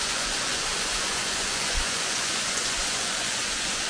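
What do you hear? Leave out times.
A steady, even rushing noise.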